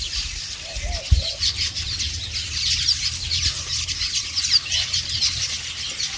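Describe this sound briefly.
Birds chirping and twittering in a continuous chorus of short, high calls.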